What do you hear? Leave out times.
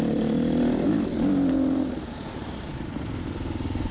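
Dirt bike engine running under constantly changing throttle on a trail ride, the pitch rising and falling as it is revved.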